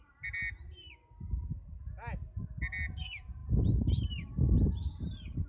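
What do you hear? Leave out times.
Small birds chirping: many short, quick downward chirps.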